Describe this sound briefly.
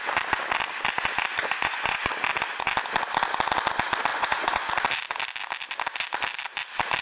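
Fireworks display: a dense, unbroken crackle of many small bangs, with sharper, deeper reports scattered through it.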